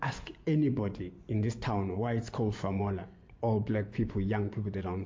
Amakhosi Cultural Centre, Makokoba, Bulawayo, Zimbabwe - Unknown heroes...
… going back in history, again hardly anyone knows the fascinating stories, Cont continues… such as these of women heroes …
29 October 2012